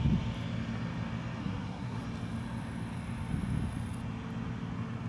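John Deere 9660i combine harvester running steadily while harvesting barley, a steady low engine drone.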